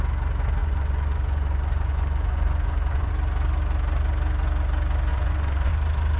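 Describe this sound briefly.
Massey Ferguson tractor's Perkins 4.203 four-cylinder diesel running steadily at idle.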